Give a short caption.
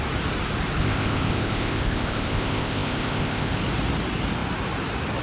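Steady, even rushing noise with a strong low rumble.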